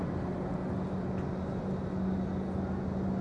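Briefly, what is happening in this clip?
A steady, low engine drone with a constant hum, over a haze of wind and water noise.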